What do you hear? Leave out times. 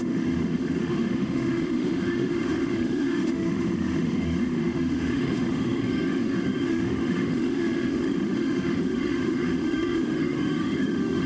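Caterpillar 297C compact track loader's diesel engine running steadily at working revs while driving a front-mounted Quik Attach hydraulic brush cutter through brush. A wavering high whine sits over the low engine drone.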